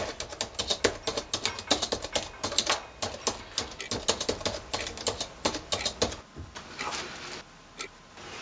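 Typing on a computer keyboard: fast, irregular key clicks for about seven seconds, then a few separate clicks near the end.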